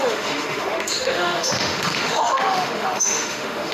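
Indoor futsal game sounds echoing in a sports hall: the ball being kicked and thudding on the court in sharp knocks, a few short high squeaks of shoes on the floor, and players' shouts and spectator chatter.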